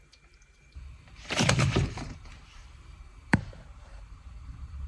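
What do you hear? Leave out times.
A few sharp clicks and knocks.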